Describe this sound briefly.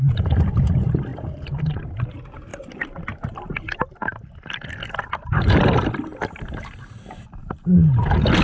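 Scuba regulator underwater.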